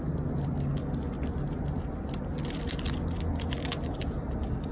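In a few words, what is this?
squirrel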